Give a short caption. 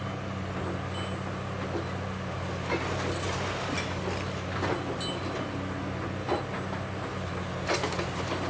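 Caterpillar excavator's diesel engine running steadily under load while its demolition shear breaks up a brick wall, with irregular crunches, cracks and clatters of masonry breaking and falling.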